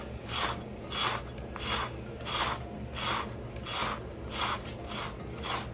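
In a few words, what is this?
hair remover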